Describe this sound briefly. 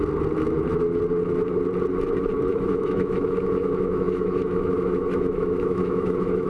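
Snowmobile engine running along the trail.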